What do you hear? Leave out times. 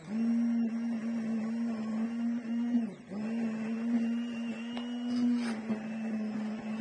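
Hand-held immersion blender running in thick cupcake batter.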